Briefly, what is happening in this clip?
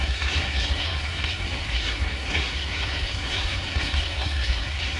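Empty coal hopper wagons of a freight train rolling by, their wheels clicking and clattering irregularly over the rails above a steady low rumble.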